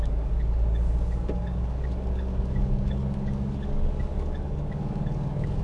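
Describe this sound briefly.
In-cabin sound of a 2014 Mitsubishi L200's 2.5 DI-D four-cylinder turbodiesel driving along, its note stepping up and down as it changes speed, over tyre noise on a wet road and rain hitting the windscreen.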